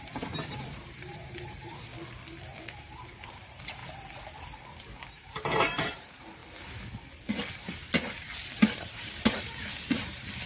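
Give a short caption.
Onion and spice masala sizzling in oil in a metal kadai while a metal spatula stirs and scrapes it, with sharp clinks of the spatula against the pan.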